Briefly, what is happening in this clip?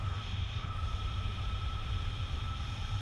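Wind rushing steadily over a GoPro camera's microphone under an open parachute canopy, a loud buffeting rumble with a faint thin whistle that comes and goes.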